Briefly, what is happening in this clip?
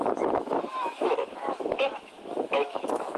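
Strong wind buffeting the microphone, with people's voices.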